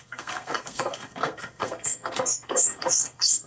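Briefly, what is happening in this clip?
Screwdriver backing small screws out of the wing-strut mounts of an X-Fly Twin Otter RC plane.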